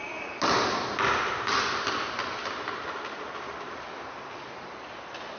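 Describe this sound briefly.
A football bouncing on a hard tiled floor.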